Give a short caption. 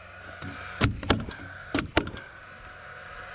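Paslode cordless framing nailer firing nails through a plywood gusset into truss lumber: about a dozen sharp shots at uneven spacing, several of them in quick pairs.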